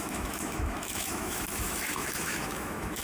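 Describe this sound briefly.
Clear plastic bag crinkling and crackling in irregular bursts as a packaged replacement HEPA filter is handled.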